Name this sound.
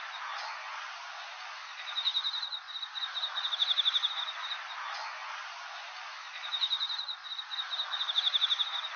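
animal call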